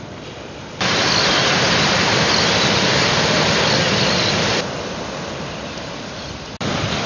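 Ocean surf breaking on a beach, with wind on the microphone: a steady rushing hiss. It jumps louder about a second in, eases a little around five seconds, and cuts out for an instant near seven seconds.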